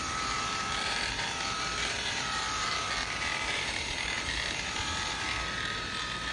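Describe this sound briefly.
Premier One electric sheep-shearing clippers running steadily as the comb and cutter work through the ram's fleece.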